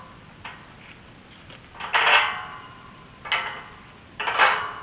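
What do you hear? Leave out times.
Steel tube farm gate clanking and rattling as it is handled and swung open, with a run of sharp metal knocks.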